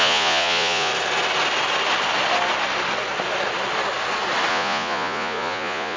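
Classic cars driving past slowly up a hill road, engines running, over a steady rushing noise that fades slightly towards the end.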